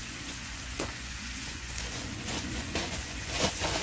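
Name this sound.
frying pan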